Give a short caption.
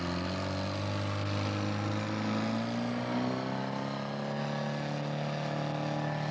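Modified farm tractor engine running at full throttle under heavy load while pulling a weighted sled, holding a steady pitch with slow dips and rises.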